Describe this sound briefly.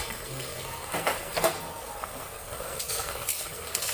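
Pork sizzling as it fries in a stainless-steel wok while a metal spatula stirs it, scraping and clinking against the pan. The sizzle is steady.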